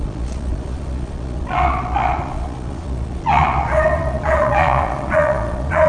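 Short barking calls from an animal out of sight: two about two seconds in, then a run of about five from the middle to the end, each under half a second.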